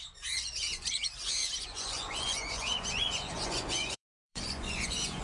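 A cage of Fischer's lovebirds chattering, with many short, high calls overlapping without a break. The sound drops out completely for a moment about four seconds in.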